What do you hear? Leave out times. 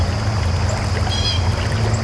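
Shallow river water flowing steadily over a rocky bed.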